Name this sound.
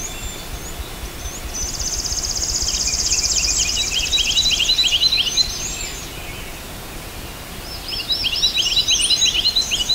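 bird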